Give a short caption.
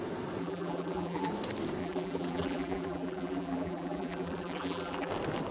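Steady wind and road noise on a police dashcam microphone at the roadside.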